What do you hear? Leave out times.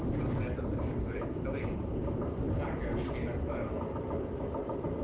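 Steady running noise inside a Czech Railways class 814.2 RegioNova diesel railcar under way: a low drone from the engine and the wheels on the rails, with occasional short clicks.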